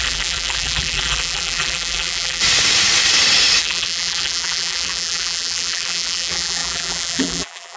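A ground-beef patty sizzling steadily on a hot Blackstone flat-top griddle while it is held smashed flat under a metal burger press. The sizzle drops away abruptly near the end, leaving only a faint hiss.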